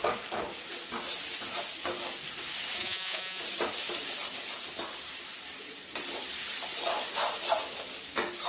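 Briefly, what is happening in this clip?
Onion and spice masala with cashews and raisins sizzling in oil in a metal kadai, stirred with a flat metal spatula that scrapes and knocks against the pan at an irregular pace.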